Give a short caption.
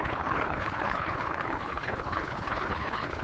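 Steady rush of wind and road noise from a BMW touring motorcycle riding at speed, with heavy wind on the microphone.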